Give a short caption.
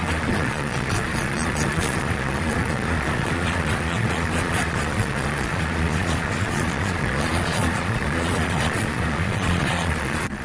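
Mechanical pencil sketching on a paper pad, faint.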